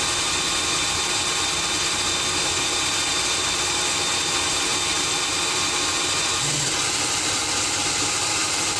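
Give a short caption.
Power drill running steadily at slow speed with a 1/8-inch Spyder Mach Blue bit cutting into a hard steel shaft held in a vise.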